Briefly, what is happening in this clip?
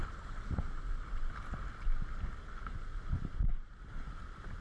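Churning whitewater with gurgling, rushing and splashing around a kayak-mounted camera that goes under the aerated water.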